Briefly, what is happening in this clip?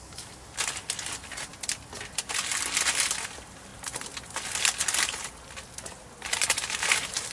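Plastic instant-ramyeon packets crinkling and tearing in several bursts, over the steady bubbling of water boiling in a small aluminium pot.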